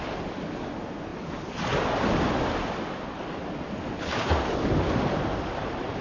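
Small sea waves washing in and breaking close by, swelling twice, about two and four and a half seconds in, over steady wind noise on the microphone.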